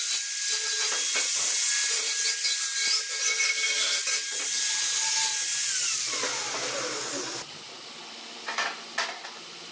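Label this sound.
angle grinder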